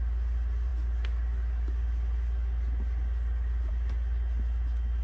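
A running machine's steady low hum, with a faint click about half a second in.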